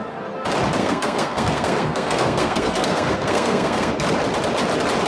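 Fireworks crackling: a dense, rapid run of sharp cracks like a string of firecrackers, starting about a second in and cutting off abruptly.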